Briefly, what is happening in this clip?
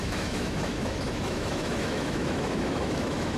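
A train rolling steadily past, its wheels clicking over the rail joints in a dense, continuous rumble.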